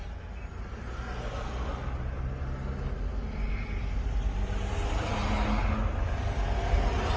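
Engine and road noise of a car driving, heard from inside the cabin. It is a steady low rumble that grows louder toward the end.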